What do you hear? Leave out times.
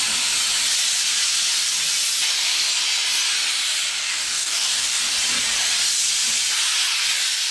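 Beyer-Peacock 2-4-0T steam tank locomotive no.11 "Maitland" hissing steam at low speed, with steam blowing beside its wheels.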